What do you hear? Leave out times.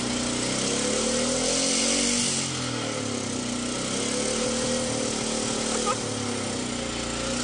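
Small Honda generator engine running, its speed rising and falling a few times as it is revved. It is burning off oil poured into its carburetor after sitting for a year.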